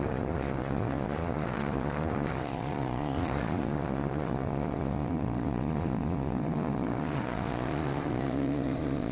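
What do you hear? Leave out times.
Single-cylinder 150 cc motorcycle engine fitted with a 190 cc big-bore kit, running hard while riding.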